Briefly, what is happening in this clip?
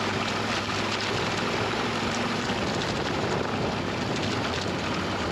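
Yamaha Ténéré 700's parallel-twin engine running steadily as the bike rides a rough gravel track, with wind on the microphone.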